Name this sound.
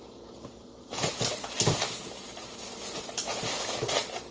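cutlery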